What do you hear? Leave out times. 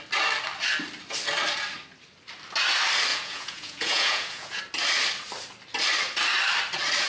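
Metal shovel and hoe blades scraping and chopping through a pile of sand and gravel on a concrete floor as it is mixed by hand.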